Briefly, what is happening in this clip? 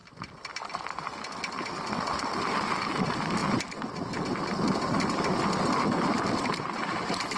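Bicycle rolling over rough ground and pavement, its front basket and frame rattling.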